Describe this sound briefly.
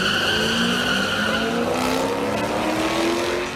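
Cars launching in a drag race.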